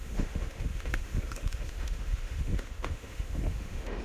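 Mountain bike riding fast down a rough dirt trail, its frame and parts rattling and knocking over the bumps, with wind rushing across the microphone.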